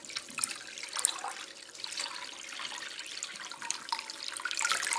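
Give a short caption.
Condensate water from a dehumidifier's tank, nearly two litres, pouring and splashing into a glass bowl.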